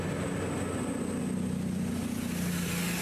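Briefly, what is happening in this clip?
A train running through the station.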